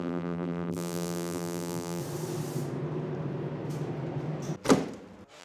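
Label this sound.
spray gun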